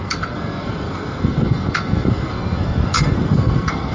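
A steady low rumble of outdoor wind and surroundings on a phone microphone, with four sharp clicks spread through it.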